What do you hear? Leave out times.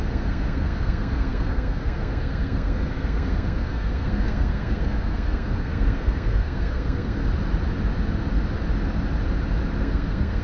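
Airbus A320 cabin noise during landing: a steady engine and airflow rush.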